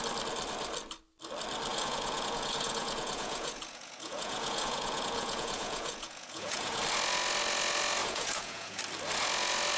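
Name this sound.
sewing machine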